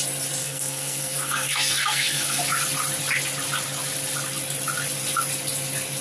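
Rice being washed by hand in a bowl under cold running tap water: water running and splashing, rinsing the starch off the grains.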